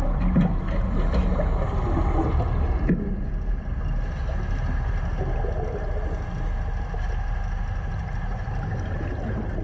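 Boat engine running steadily, a low rumble with noise over it; the sound changes abruptly about three seconds in.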